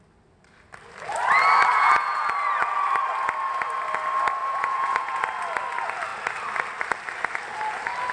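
Audience applause breaking out about half a second in after a brief hush, with high whoops and cheers over it at first. The clapping then carries on steadily, with a few more whoops near the end.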